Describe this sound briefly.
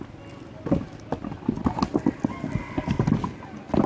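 Split firewood pieces knocking and clattering against each other as they are picked up and stacked by hand.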